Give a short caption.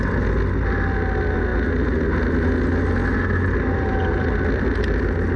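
Onboard sound of a Ford Focus midget race car's four-cylinder engine.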